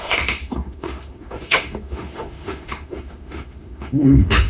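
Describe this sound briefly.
Close-up eating sounds of a person biting into and chewing slices of watermelon: several loud crisp bites and many wet mouth clicks while chewing.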